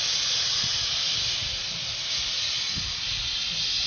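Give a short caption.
Steam locomotive blowing steam from its open cylinder drain cocks as it pulls away.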